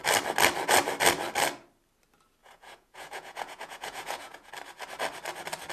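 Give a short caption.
Hand backsaw cutting through a wooden board: three runs of quick, regular back-and-forth strokes with short pauses between them.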